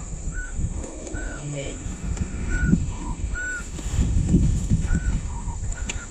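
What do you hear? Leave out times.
A herd of Kankrej zebu cattle on the move.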